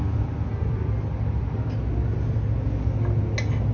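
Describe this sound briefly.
Ceramic dishes and metal kitchen utensils clinking against each other and the counter.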